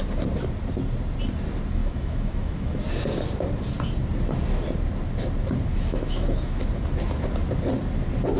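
Cardboard earbud box being handled and opened by hand: fingernails scratching and picking at its edges and seal sticker, with small taps and rustles. A brief scrape about three seconds in and a louder burst of handling noise near the end as the box is worked open.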